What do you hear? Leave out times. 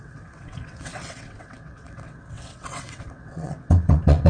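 A spoon stirring thick chicken gravy with cream and grated cheese in a pan, soft scraping and squishing.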